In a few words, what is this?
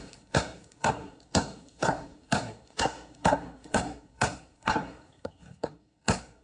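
knife chopping wood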